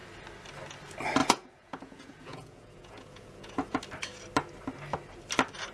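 Metal clicks and clinks of steel nails and slip-joint pliers being handled against a brass valve cap. A louder clatter comes about a second in, and scattered clicks follow.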